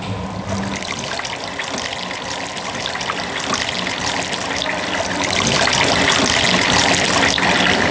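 Water running from a tap into a washbasin, a steady trickle that grows steadily louder.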